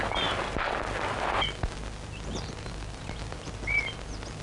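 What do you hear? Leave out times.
Birds chirping in many short, high calls through most of the stretch, over the steady hum and hiss of an old film soundtrack.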